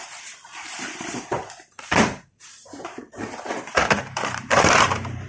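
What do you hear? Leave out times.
Carded plastic blister packs of toy cars being handled: irregular crinkling, clicking and knocking of the plastic and card.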